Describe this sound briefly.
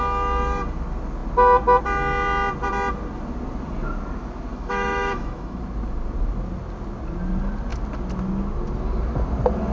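Car horns honking repeatedly in traffic: two short beeps.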